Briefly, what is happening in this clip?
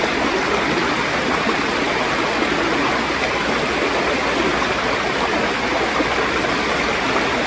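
Mountain valley stream rushing, a steady, even water noise.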